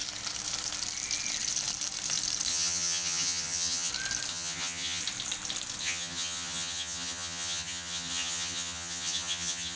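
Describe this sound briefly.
Whole scored fish frying in hot oil in a pan.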